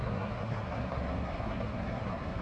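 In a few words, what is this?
fire engine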